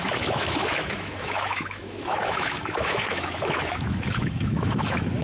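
Wind buffeting the microphone in uneven gusts, over the gentle lapping of shallow sea water against a pebbly shore.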